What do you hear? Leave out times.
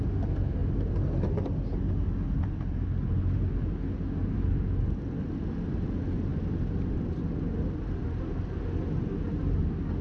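Steady low rumble of wind buffeting the microphone, with tyre noise from a bicycle rolling along pavement.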